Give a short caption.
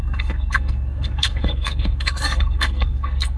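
Someone eating hot tempura udon cup noodles: wet slurps of noodles.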